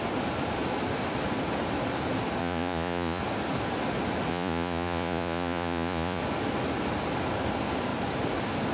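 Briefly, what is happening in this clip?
Small waterfall pouring over a rock ledge into a pool: a steady, even rush of falling water with no change.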